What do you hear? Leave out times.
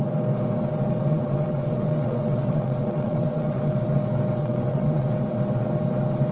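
Steady electric motor hum with one held tone under a constant air hiss: the spray booth's extractor fan and the air supply of an Iwata TR2 airbrush running while the airbrush sprays paint.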